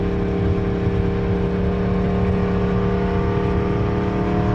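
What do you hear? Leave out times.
Yamaha MT-10's crossplane inline-four (CP4) engine pulling under acceleration, its pitch rising.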